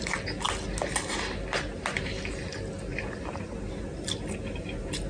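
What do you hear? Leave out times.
Close-miked chewing and mouth sounds of a person eating nasi goreng pattaya, fried rice wrapped in omelette, with many scattered sharp clicks over a steady low hum.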